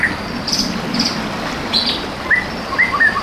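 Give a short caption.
Different birds calling and singing in short stretches.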